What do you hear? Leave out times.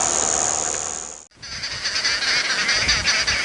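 Outdoor bush ambience of birds calling in a high-pitched chorus.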